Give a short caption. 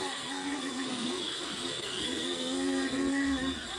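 Home-built remote-control weed trimmer running, its motor and spinning cutter head giving a high whine with a pitch that wavers and dips again and again as it cuts through grass.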